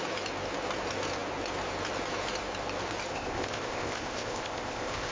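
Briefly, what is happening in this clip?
Steady factory machinery noise: a constant hum and hiss with many scattered light clicks.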